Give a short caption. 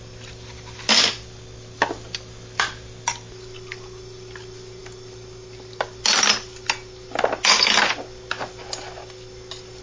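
Scattered clicks and clinks of edible snail shells and metal picks knocking against plastic tubs as snails are picked out of their shells by hand, at irregular intervals.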